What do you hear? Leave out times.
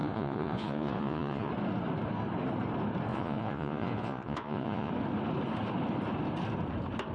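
Concrete pipe-spinning machine running: its steel mould turns on its roller wheels with a loud, steady rumble and scattered clicks and rattles.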